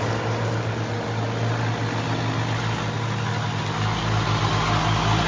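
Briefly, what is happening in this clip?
Heavy truck engines running.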